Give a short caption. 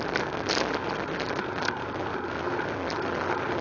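Riding noise from a bicycle on city streets, picked up by a bike-mounted camera: a steady rush of wind and tyres with frequent sharp clicks and knocks.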